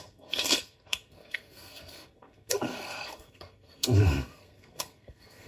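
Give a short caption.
A man eating a cooked mussel from its shell: chewing and mouth noises in short spells.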